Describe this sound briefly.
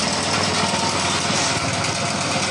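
Small petrol engine driving a mini grass chopper under load, while old, partly dried coconut material is fed in and chopped with irregular crackling rattles.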